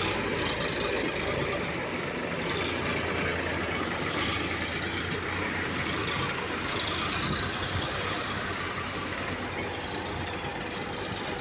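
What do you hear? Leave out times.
Diesel engines of a Case 770 backhoe loader and a Sonalika tractor, running steadily while the backhoe digs and loads soil.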